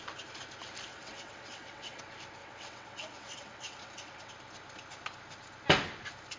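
Horse trotting on sand, its hoofbeats muffled and irregular, with one loud thump about five and a half seconds in that dies away quickly.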